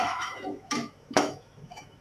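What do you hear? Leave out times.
A perforated steel skimmer knocking and scraping against a wok, several irregular clinks with a short metallic ring, as fried gulgule are scooped out of hot oil. A faint steady hiss of oil frying runs underneath.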